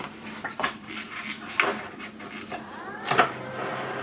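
Clicks and rustles of a paper roll being pushed into the feed slot of a Primera Impressa IP60 inkjet photo printer, then a sharp click about three seconds in. Right after it the printer's feed motor starts a steady whine as the printer draws in the paper.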